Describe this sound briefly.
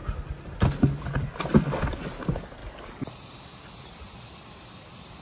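Heavy teak root stump shoved and tipped over bare rock: a run of irregular wooden knocks and scrapes.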